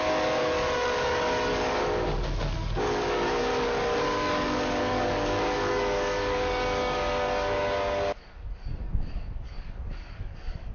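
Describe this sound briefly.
Diesel locomotive multi-chime air horn sounding a steady chord in two long blasts.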